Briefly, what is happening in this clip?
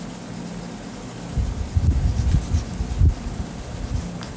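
Colored pencil shading on paper.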